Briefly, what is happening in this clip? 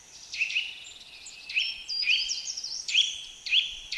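Woodland birdsong chorus: several birds singing and calling over one another.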